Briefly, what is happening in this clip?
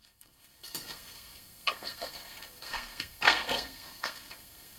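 Steel spring wire ends being snipped off with cutting pliers.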